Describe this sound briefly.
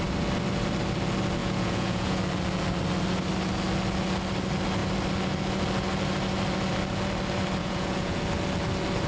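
DJI Phantom quadcopter's motors and propellers running in flight, a steady whirring hum picked up by the camera mounted on the drone.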